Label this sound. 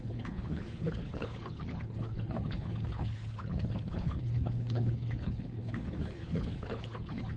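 electric outboard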